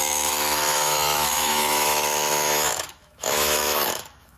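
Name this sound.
power tool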